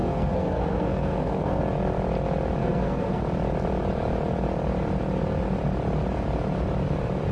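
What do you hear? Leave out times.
American Signal T-121 outdoor warning siren winding down.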